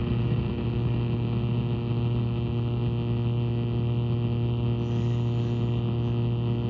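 Receiver audio from an SDRplay RSP2 tuned around 440 to 460 kHz: a steady electrical buzz with a hiss behind it, interference rather than a station.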